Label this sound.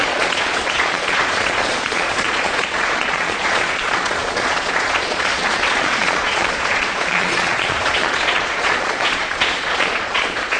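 applause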